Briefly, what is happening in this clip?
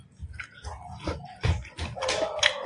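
Close-up chewing and biting of crispy fried chicken.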